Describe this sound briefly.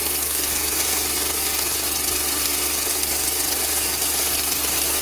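Chevrolet van engine running at a steady speed, heard close up through the open doghouse engine cover inside the cab.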